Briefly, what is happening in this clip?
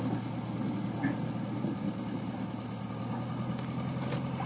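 JCB 3DX backhoe loader's diesel engine running under load while it works its front loader bucket, the engine speed stepping up and down.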